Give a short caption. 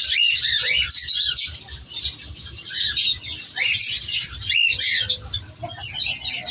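Many cage birds chirping and chattering at once, a dense run of short, high, overlapping calls.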